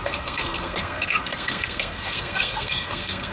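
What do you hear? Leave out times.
A steel spoon stirring and tossing a bhel mixture of puffed rice in a stainless steel bowl: quick, irregular clinks and scrapes of metal on metal.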